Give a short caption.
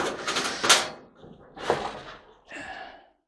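Irregular clicks and knocks of a screwdriver and small metal hardware being handled at the terminal of a clothes dryer heating element on its sheet-metal heater plate.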